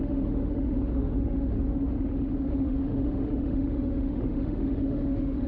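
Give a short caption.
Passenger ferry's engine running steadily, a loud low drone with a constant hum, under a hiss of water and wind.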